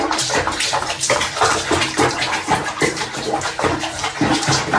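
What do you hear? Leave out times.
Water splashing and sloshing irregularly in a sink basin as a cat sits bathing in it.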